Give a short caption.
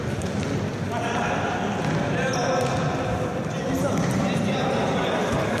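Futsal ball being kicked and bouncing on a wooden sports-hall floor, with players' indistinct shouts and calls carrying through the hall at several points.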